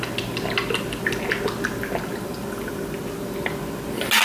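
A person gulping a protein shake from a plastic shaker bottle: faint, irregular wet swallowing clicks. The drinking ends with a short, loud breath near the end.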